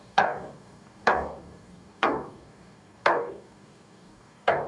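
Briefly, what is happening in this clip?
Hard-soled footsteps tap irregularly on a concrete path.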